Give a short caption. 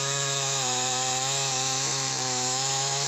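Two-stroke petrol chainsaw cutting through hardwood.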